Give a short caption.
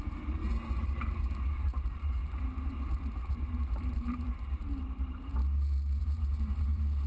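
Off-road vehicle engine running at low trail speed, its pitch rising and falling again and again as the throttle changes, under a heavy low rumble on the microphone.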